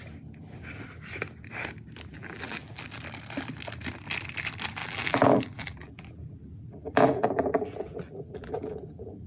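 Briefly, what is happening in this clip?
Plastic toy wrapper being handled, crinkled and torn open by hand in irregular rustling bursts.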